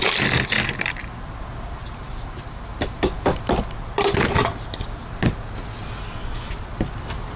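Small metal parts shaken and rattling in a plastic tub for about a second, then a string of separate sharp clinks as pieces are set down, loudest about four seconds in.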